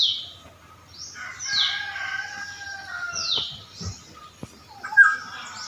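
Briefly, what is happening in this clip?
Birds calling.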